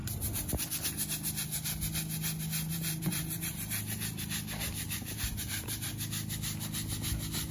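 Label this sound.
scrub brush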